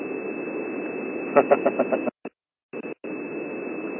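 Steady hiss of a live-stream audio feed with a faint high steady tone over it. Midway, a quick run of about seven sharp clicks comes through, then the sound cuts out completely twice.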